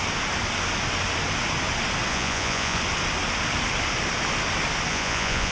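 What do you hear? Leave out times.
Steady rushing hiss of water from the pond's spray fountains.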